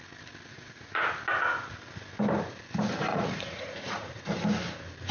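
Wooden spatula stirring and scraping semolina around a pan of melted ghee, in short irregular strokes that start about half a second in. The semolina is being roasted and kept moving so it does not catch on the bottom.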